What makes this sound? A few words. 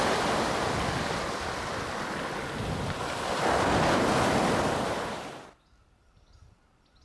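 ocean waves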